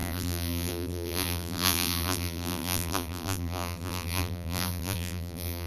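Dry fallen leaves crinkling and crunching as a hand scrapes through the leaf litter on the forest floor, in a string of short irregular crackles.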